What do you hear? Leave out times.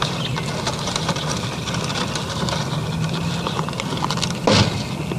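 Whitetail deer eating from a feed trough: many small crunching and clicking sounds of feeding.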